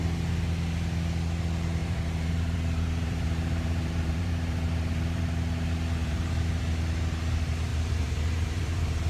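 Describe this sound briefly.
Small plane's engine and propeller drone heard inside the cockpit in flight: a loud, steady deep hum with a few higher tones, unchanged throughout.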